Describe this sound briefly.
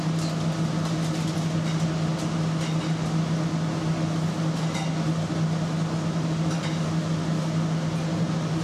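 Steady low hum of commercial kitchen machinery with a constant droning pitch.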